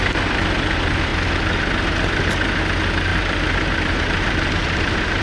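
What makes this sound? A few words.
tractor engine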